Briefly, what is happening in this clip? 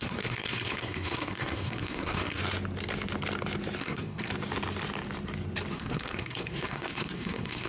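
A large sheet of origami paper, folded into many layers, being handled and folded by hand: continual rustling and crinkling as it is shaped and creased.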